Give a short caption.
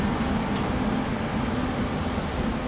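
John Deere S680 combine running steadily while harvesting corn, a continuous engine and machinery drone.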